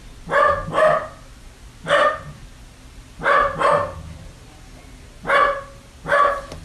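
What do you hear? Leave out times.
Pet dog barking repeatedly, about eight barks with several in quick pairs, set off by someone the owner supposes is walking past on the road.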